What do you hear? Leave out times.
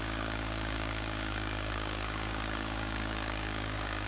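Farm tractor's diesel engine running steadily at high load while hauling an overloaded sugarcane trolley, heavy enough to lift the tractor's front wheels. It starts and stops abruptly.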